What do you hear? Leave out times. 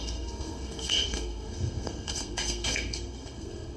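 A deck of oracle cards being shuffled and handled for the next draw: soft, irregular clicks and flicks of card stock.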